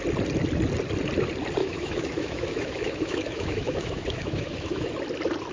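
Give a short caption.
Water trickling and splashing as a kayak is paddled: drips and splashes off the paddle, with water lapping along the hull.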